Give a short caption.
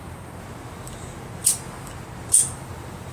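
A tobacco pipe being relit with a disposable lighter and puffed: a few sharp little clicks and pops, four of them distinct and spread out, over a faint steady low hum.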